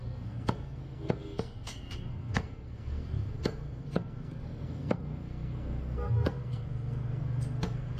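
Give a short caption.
Large butcher's knife chopping goat meat and bone on a wooden log chopping block.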